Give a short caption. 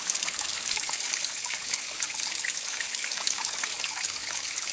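Water trickling in thin streams off the leaf tips of a copper lily water feature and splashing onto stone slabs: a steady trickle dotted with many small drip splashes.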